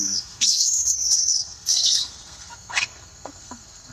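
Baby macaque screaming in distress while its mother pins it down by the head. It gives a run of high, wavering squeals: the longest lasts about a second, followed by shorter ones.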